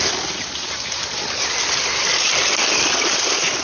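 Dry fallen leaves rustling and crackling as dogs and an RC car run across a leaf-covered lawn, the noise building to a peak about two and a half seconds in.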